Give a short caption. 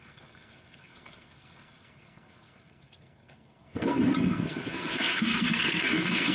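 Kohler Gleam low-flow toilet: a faint water hiss slowly dying away as the bowl settles.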